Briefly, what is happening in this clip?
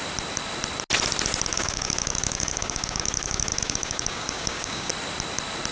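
Long-eared bat echolocation calls, brought down from ultrasound to audible range.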